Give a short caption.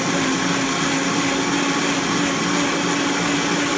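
Countertop blender running steadily at full speed, grinding soaked sesame seeds and water into sesame milk.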